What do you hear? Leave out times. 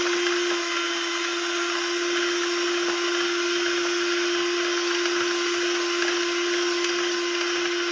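Electric hand mixer running steadily, its two wire beaters beating thick cream in a bowl.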